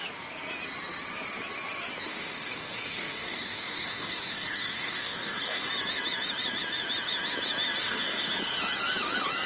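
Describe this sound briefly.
Motors and gear drives of 1/6-scale RC Jeeps whining as they crawl over rocky dirt, the pitch rising and falling with the throttle.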